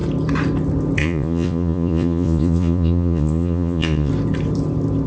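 Scattered soft, wet clicks and squishes from a burrito bowl of food handled or eaten close to the microphone, over a steady low hum.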